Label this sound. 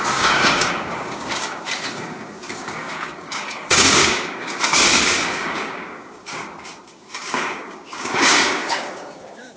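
sheet metal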